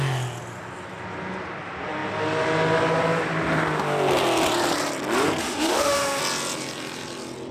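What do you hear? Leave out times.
Porsche 911-family racing cars (935, Carrera RSR, 911 GT1), each with a flat-six engine, passing one after another at speed. The engines climb in pitch as they accelerate and drop sharply as each car goes by, several times over.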